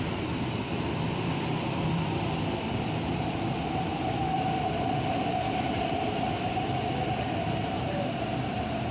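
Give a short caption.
MTR East Rail Line electric train running into the platform and slowing to a stop.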